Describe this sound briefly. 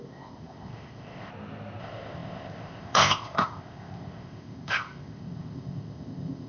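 Cutlery clinking against a ceramic plate while a sandwich is put together: three sharp clinks close together.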